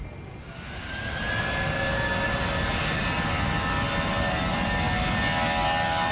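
Airbus A320 jet engines running on the runway, growing steadily louder from about half a second in, a high steady whine over a low rumble.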